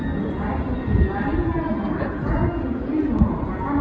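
Spoken announcement over a railway station platform's public-address speakers, a voice going on through the whole stretch.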